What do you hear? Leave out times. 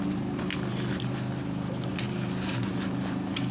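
Knife peeling a red onion.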